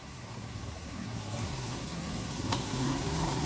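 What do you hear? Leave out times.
A motor vehicle passing by.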